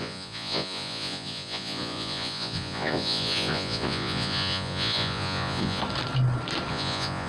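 Handling noise from a phone being moved around outdoors at night: scattered clicks, knocks and rubbing against a faint steady hiss, with a short low hum about six seconds in.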